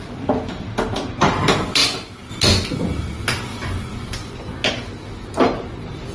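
A string of separate sharp clicks and knocks, the loudest about one and a half and two and a half seconds in. They come from a gas stove's knob being turned to light a burner and a kadai holding oil being set down and shifted on the stove's metal pan supports.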